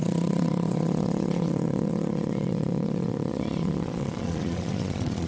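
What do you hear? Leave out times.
Small motorcycle and scooter engines running close by, one idling and pulling away, with others passing on the road.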